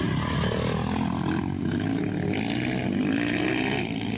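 Dirt bike engines running and revving as the bikes ride past close by, the pitch rising and falling with the throttle.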